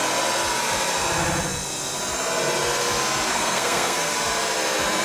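Gas torch flame hissing steadily.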